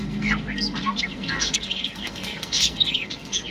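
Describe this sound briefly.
Chickens clucking and chirping in frequent short calls.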